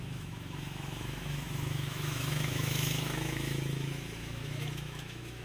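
A motor vehicle's engine passing by, its steady hum growing louder to a peak about two and a half seconds in and then fading away.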